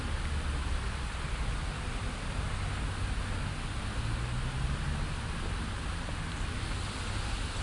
paris, hotel de ville, fountain
a large sprinkling fountain ensemble parallel to the rue de rivoli with dense traffic
cityscape international - social ambiences and topographic field recordings